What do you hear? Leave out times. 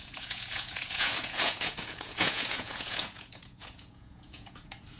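Foil trading-card pack wrapper being torn open and crumpled.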